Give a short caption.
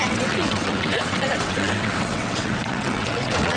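A 4x4 truck's engine revving up and down as it drives through mud, with mud and water splashing over the windshield and body.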